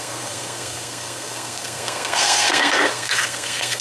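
Scissors cutting through cardstock: a short rasping cut about two seconds in that lasts about a second, followed by a couple of light clicks.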